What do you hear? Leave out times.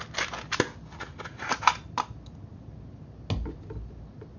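Frozen ice bottle being worked out of a blue plastic mold.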